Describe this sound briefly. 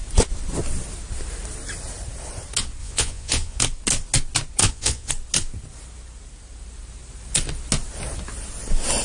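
Sharp plastic clicks from a Lego Technic Porsche 99X car being handled. A few come singly.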